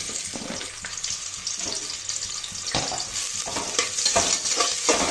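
Sliced onions sizzling as they drop into hot oil in an aluminium pressure cooker, the hiss starting suddenly as they go in. A spoon then scrapes and knocks against the pot as they are stirred.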